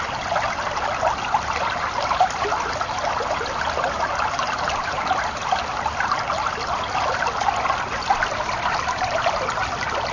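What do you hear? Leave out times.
A stream of running water trickling and babbling steadily, with no change.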